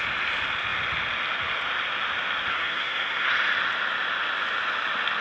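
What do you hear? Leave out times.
A steady, even hiss with no distinct sounds in it.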